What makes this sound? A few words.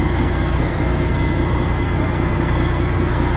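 truck engine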